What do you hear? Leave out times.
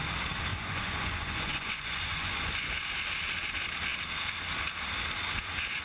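Steady, loud rush of freefall wind buffeting a skydiver's body-mounted camera.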